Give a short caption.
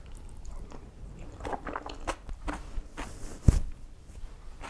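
Close-miked eating of jjajangmyeon (black-bean-sauce noodles): chewing and wet mouth clicks.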